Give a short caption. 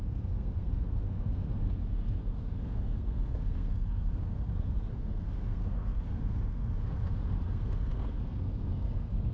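Steady road and engine noise heard inside a moving car's cabin, a constant low rumble as the car drives along a wet, slushy road.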